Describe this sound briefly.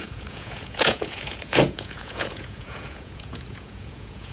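Glossy slime with foam beads and sequins being mixed and pressed by hand: sticky crackling and sharp clicking pops.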